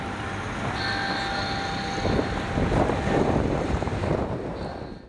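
Street traffic: a steady rumble of road noise that swells as a vehicle passes, growing louder about halfway through, then cutting off near the end.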